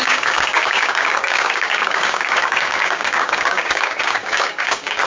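A small audience clapping, a dense patter of hand claps that thins out near the end.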